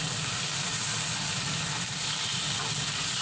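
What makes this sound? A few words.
frying pan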